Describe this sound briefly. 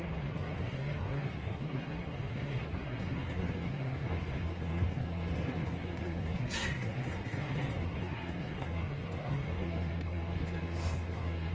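Inside a moving passenger train: steady low rumble of the wheels running on the rails, with a few short clicks or knocks.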